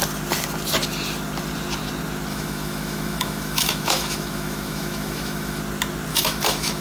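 Hand-held plier-type hole punch clicking shut as it punches holes through a paper planner insert: a few sharp clicks, the loudest about four seconds in and two more around six and a half seconds in, over a steady low hum.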